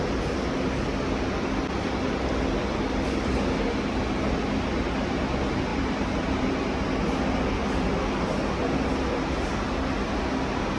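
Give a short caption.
Steady, even background noise of a large supermarket hall as a loaded shopping trolley is pushed through the aisles.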